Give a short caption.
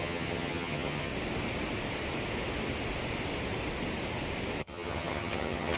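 Steady rush of a fast, rocky mountain stream.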